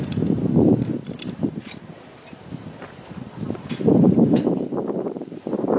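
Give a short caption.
Galvanized hardware cloth and wire panels being handled and shaped by hand.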